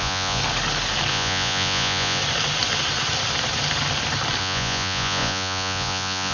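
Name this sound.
frying oil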